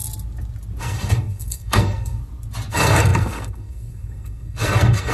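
Slices of toasted whole wheat bread being lifted off a toaster oven's wire rack and set down on a cutting board: short scraping and rubbing sounds, with a sharp click about one and a half seconds in.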